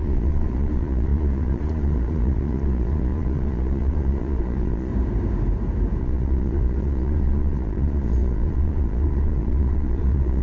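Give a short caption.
Steady low rumble of a Boeing 737 airliner's engines and airflow, heard inside the cabin during the climb after takeoff.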